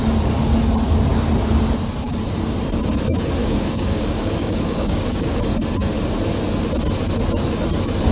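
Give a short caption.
Gravity-feed compressed-air spray gun hissing steadily as it sprays paint onto a car wheel rim.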